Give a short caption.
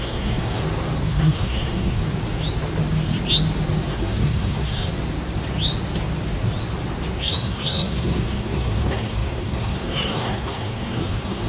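Steady high-pitched drone of an insect chorus.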